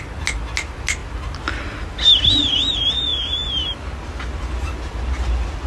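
Six finger snaps, about three a second, made to get a pet cat's attention. A high warbling whistle follows for about a second and a half.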